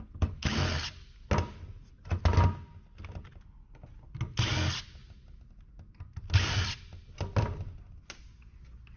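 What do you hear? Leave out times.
Cordless power driver backing screws out of an IDE hard drive's case.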